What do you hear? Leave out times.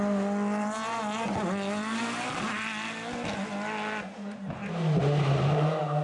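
Several hillclimb racing cars, among them a Lancia Delta-bodied special and a Porsche 911 GT3 Cup, driven hard one after another. Each engine revs high and drops in pitch at every upshift. The sound cuts abruptly from one car to the next.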